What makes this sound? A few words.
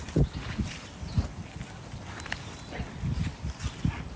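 sheep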